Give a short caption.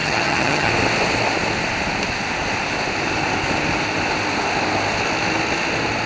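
Racing kart four-stroke engines running at speed in a close pack, under a steady rush of wind on the onboard microphone.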